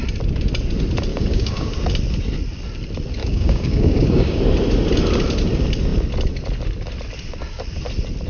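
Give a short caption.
Wind noise on a helmet-mounted camera's microphone as a downhill mountain bike rides fast down a dirt trail, with the rattle and knocks of the bike and tyres over bumps.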